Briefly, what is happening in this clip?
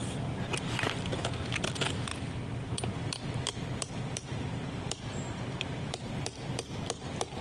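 Baby sledgehammer striking the steel spine of a Buck 110 folding knife, driving the blade into a chunk of cinder block.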